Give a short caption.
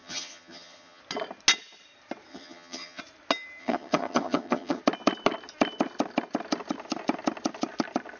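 Steel cleaver chopping garlic on a thick round wooden chopping block.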